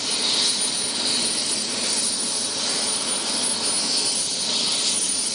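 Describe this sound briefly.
Medical helicopter's turbine engine running steadily on the ground, with a constant high whine over the rush of the engine and rotor.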